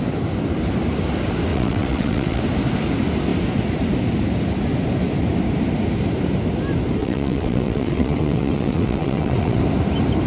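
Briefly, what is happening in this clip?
Ocean surf breaking on the shore, a steady rushing wash of waves, with wind on the microphone.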